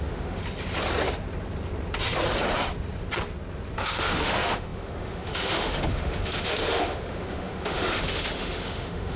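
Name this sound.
snow shovel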